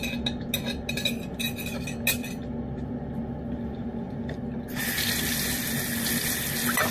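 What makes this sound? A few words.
faucet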